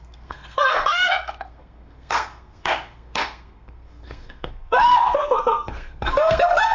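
A woman squealing and laughing while sucking a sour Warheads candy: a rising squeal about half a second in, a few short breathy laughs, then a long, high-pitched squeal over the last few seconds.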